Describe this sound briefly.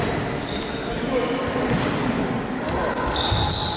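A basketball bouncing on a hardwood gym floor during play, with short high sneaker squeaks from players cutting and running, and players' voices calling out, all echoing in a large sports hall.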